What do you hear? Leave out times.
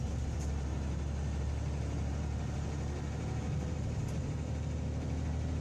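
Inside an Alexander Enviro 300 bus on a MAN chassis on the move: the diesel engine and driveline drone steadily, with the thrash and whine of a bad differential, a tone that creeps slightly higher.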